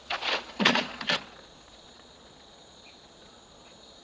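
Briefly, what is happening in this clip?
Boots walking on a dry dirt yard.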